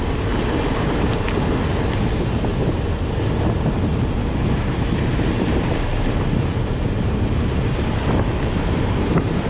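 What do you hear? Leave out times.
Steady wind noise on a bicycle-mounted camera's microphone while riding, a dense low rumble with no breaks.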